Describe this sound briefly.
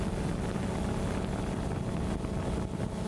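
Quadcopter drone's propellers whining steadily.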